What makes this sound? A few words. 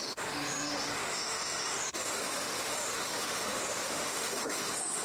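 songbird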